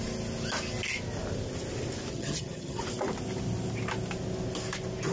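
Several light, scattered knocks and clicks as painted plywood cabinet panel doors with smoked-glass insets are lifted and stacked on one another, over a faint steady background.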